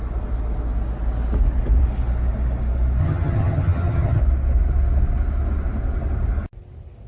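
Road and tyre noise inside a moving vehicle's cab, a steady low rumble. It cuts off suddenly about six and a half seconds in, giving way to a much quieter hiss.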